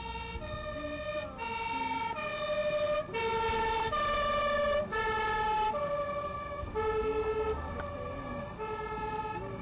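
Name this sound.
fire engine siren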